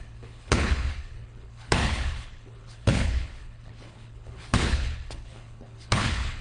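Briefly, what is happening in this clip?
Wooden bat striking a hanging heavy punching bag.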